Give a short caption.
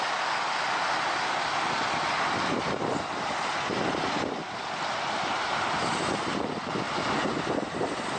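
The crane truck's Caterpillar 3126 straight-six diesel running steadily and driving the hydraulics of the National articulating crane as the boom folds down, with gusty wind on the microphone.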